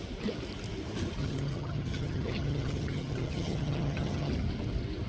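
Wind buffeting the microphone: a dense, gusting low rumble that rises and falls, with no clear tones.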